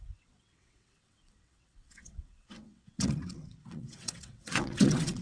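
Knocks, scrapes and rattles of a wire-mesh fish trap being handled and hauled against the side of a boat, starting about three seconds in after a near-silent pause.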